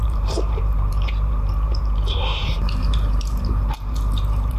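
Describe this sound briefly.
Close-miked eating sounds: wet chewing, lip smacks and sticky mouth clicks from a person eating beef kare-kare and rice with the fingers, over a steady low hum.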